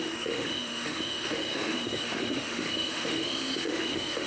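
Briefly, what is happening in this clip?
Electric hand mixer running steadily, its beaters churning a thick psyllium and nut-flour bread dough, with a constant high motor whine.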